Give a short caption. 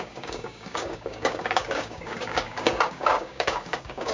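Clear plastic blister packaging being handled and pulled open, with irregular crackling and clicking.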